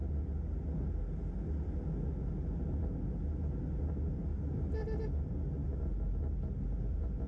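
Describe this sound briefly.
Car driving, heard from inside the cabin: a steady low rumble of engine and tyre noise.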